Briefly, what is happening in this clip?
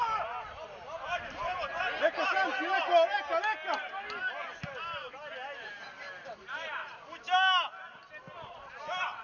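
Shouted calls and voices from footballers and spectators during a match, rising and falling as play goes on. A few brief thuds cut in among them.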